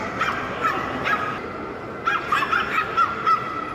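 A small dog, a Pomeranian, yipping: short high-pitched yaps, a few spaced out in the first second and a quicker run of them from about two seconds in.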